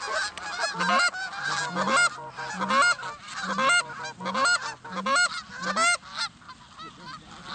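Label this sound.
geese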